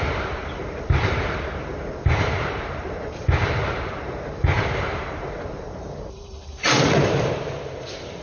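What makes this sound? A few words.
rifle shot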